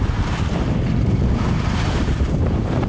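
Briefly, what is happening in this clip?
Wind buffeting the microphone of a skier going downhill, a steady low rumble.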